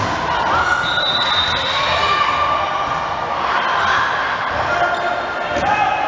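Indoor volleyball rally: the ball is struck and hits hands and arms with sharp knocks, and sneakers move on the gym floor, while players and spectators call out.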